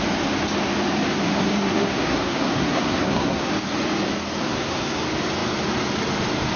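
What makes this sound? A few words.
car wash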